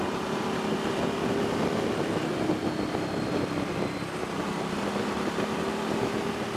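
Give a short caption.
Motorcycle engine heard from on board while riding, its pitch rising and falling gently with the throttle, over a steady rush of wind noise.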